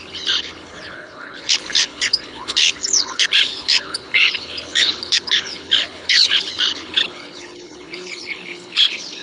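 Whiskered terns giving harsh, aggressive calls as they dive low over the sedge: a quick stream of short, sharp calls, some slurring downward, with a brief lull about seven and a half seconds in.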